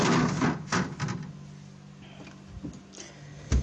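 Plastic bags of bait being handled at an open refrigerator: a loud crinkling rustle at the start, a sharp click about a second in, and a short low thump near the end.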